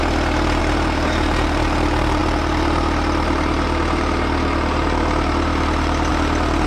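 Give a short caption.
Heavy diesel engine running at a steady, unchanging speed, with a faint high whine above it.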